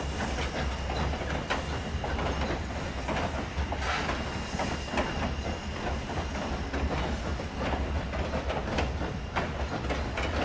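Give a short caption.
Steam-hauled passenger train rolling past, its wheels clicking steadily over the rail joints.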